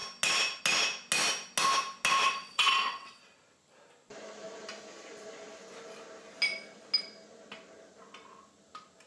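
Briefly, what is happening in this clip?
Hand hammer striking red-hot steel on an anvil.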